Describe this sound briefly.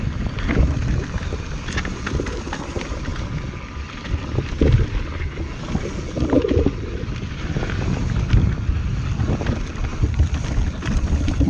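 Wind buffeting a chest-mounted action camera's microphone as a Transition Patrol Carbon mountain bike rides down a dirt trail. Underneath are uneven tyre rumble and frequent knocks and rattles from the bike over rough ground.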